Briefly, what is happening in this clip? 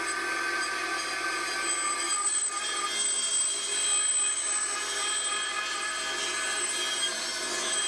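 Bandsaw running and cutting along a long wooden board, a steady machine-and-cutting sound with no breaks.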